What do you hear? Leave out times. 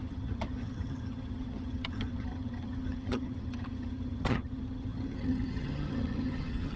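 A small hatchback's engine running at idle, a steady hum with a fast low pulsing, with a few clicks and one loud thump.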